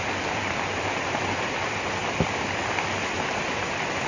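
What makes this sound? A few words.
water pump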